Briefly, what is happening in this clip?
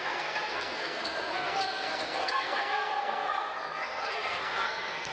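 A basketball being dribbled on a hardwood court, with voices echoing through an indoor arena.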